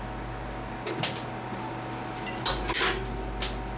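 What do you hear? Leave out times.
Sharp clicks and knocks as a 7-inch single is handled and set down over the large centre spindle onto the platter of a Philips AG1016/22 record player.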